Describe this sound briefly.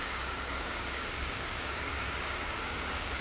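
Garden hose nozzle on its mist setting, spraying a steady hiss of fine water over a painted panel.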